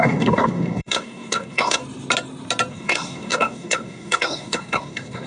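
Hammer tapping on a metal part: irregular sharp strikes, about three a second, each leaving a brief metallic ring. A steady low hum cuts off abruptly about half a second in, just before the tapping starts.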